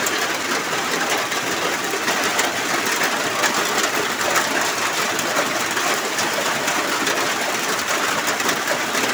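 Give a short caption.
Heavy storm rain pouring steadily, a dense even hiss of rain with fine pattering.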